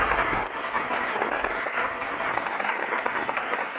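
Studio audience applauding, a steady wash of clapping.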